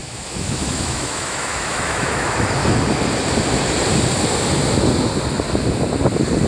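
Ocean surf: waves breaking on the shore and foam washing up the sand, the hiss swelling about half a second in and staying loud, with wind buffeting the microphone.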